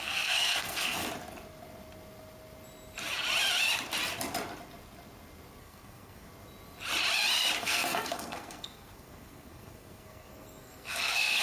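Gyroscopic inertial thruster's drive motor whirring in four short bursts about four seconds apart, each about a second and a half long, as it swings the rotating scaffold and its gyro weights around one cycle at a time. The gyroscopes themselves are switched off and ride as plain weights.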